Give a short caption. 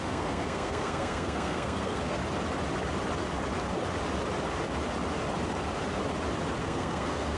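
Mountain stream and small waterfall cascading over boulders.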